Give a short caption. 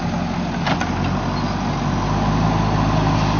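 JCB 3DX backhoe loader's diesel engine working under load as the front bucket pushes soil, its revs rising and dropping back again and again.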